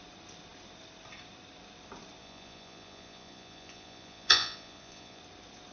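Soft, faint handling of a moist meat mixture with a few small clicks of cutlery, then one sharp metallic clink of a metal spoon against a bowl about three-quarters of the way through.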